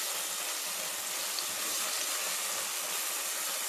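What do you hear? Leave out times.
Prawns and onions frying in hot oil in a pan, a steady sizzling hiss.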